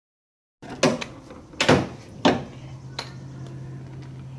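A few sharp clicks and knocks of hand tools and parts being handled around the car battery in the engine bay, after a brief silent cut; a faint low hum sets in about halfway through.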